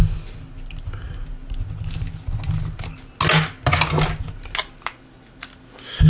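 Typing on a computer keyboard: irregular key clicks with a louder clack about three seconds in. A short breath comes near the end.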